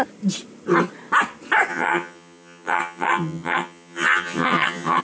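Husky puppy play-barking and yipping in about a dozen quick short bursts while wrestling with a person's hand, with a brief pause about halfway through.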